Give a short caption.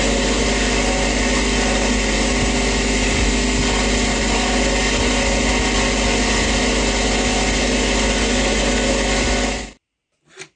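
Bench grinder with a wire wheel scratching against a rusty steel bayonet scabbard in uneven rasping strokes.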